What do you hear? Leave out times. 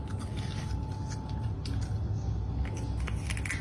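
A cat crunching and chewing raw cucumber chunks from its bowl, with many short crisp crunches throughout over a steady low rumble.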